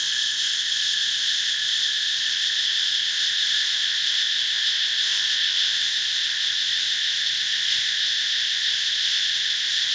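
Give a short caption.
A steady, unbroken high-pitched chorus of insects shrilling, with no breaks or changes in level.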